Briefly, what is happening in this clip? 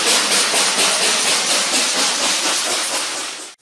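Reading T-1 4-8-4 steam locomotive No. 2102 working hard.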